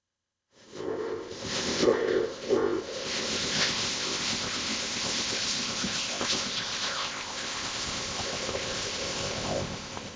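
Steam locomotive, Great Smoky Mountains Railroad 1702 (a USATC S160 2-8-0), sounding three short blasts on its multi-note whistle, then a loud steady hiss of escaping steam that cuts off suddenly near the end.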